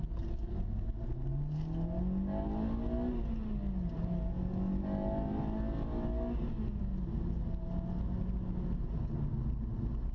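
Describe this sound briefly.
2006 Acura RSX Type-S four-cylinder with an AEM intake accelerating through the gears, heard from inside the cabin: the revs climb and drop back at each upshift, several times, under heavy low road rumble.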